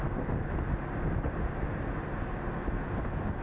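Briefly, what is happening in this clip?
Steady rumble and rush of a roll-on/roll-off ship under way, with wind on the microphone.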